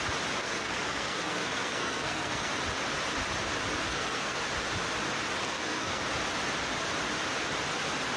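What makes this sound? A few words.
hiss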